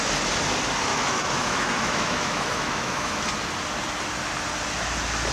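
Steady road traffic noise, an even rushing hiss that eases a little in the middle and swells again near the end.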